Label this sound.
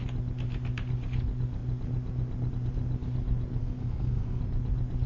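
keyboard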